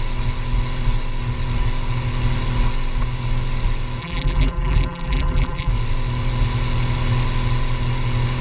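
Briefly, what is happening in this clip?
Case IH 1455XL tractor's six-cylinder diesel engine running through a straight-piped vertical exhaust stack as the tractor drives along a road.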